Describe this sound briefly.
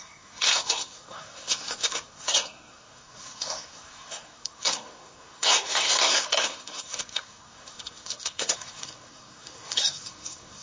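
Metal plates of a folding Petromax fire box clinking and clacking as they are handled and slotted together.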